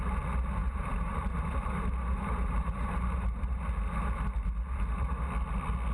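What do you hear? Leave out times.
Steady, loud wind rumble on the microphone of a handlebar-mounted camera on a moving road bike, with tyre and road noise mixed in.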